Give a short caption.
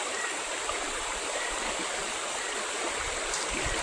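Shallow stream running over a sand and gravel bed: a steady rush of water that slowly grows louder.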